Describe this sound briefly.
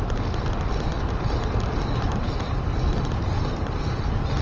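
Wind buffeting the microphone of a camera riding on a moving bicycle, a steady low rumble with the hiss of tyres rolling on the path.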